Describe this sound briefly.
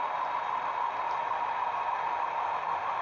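Class 31 diesel engine sound from a Soundtraxx Econami ECO-100 decoder, played through the small 24x30 bass-enhanced speaker inside a Hornby OO-gauge Class 31 model as it runs along the track. The engine note is steady and grows slightly louder as the model comes closer.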